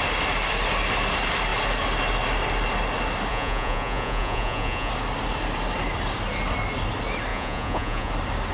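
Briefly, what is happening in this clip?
Class 158 diesel multiple unit running away and slowing into a station.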